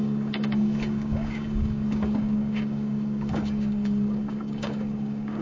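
Boat engine idling with a steady low hum, with scattered light clicks and knocks over it.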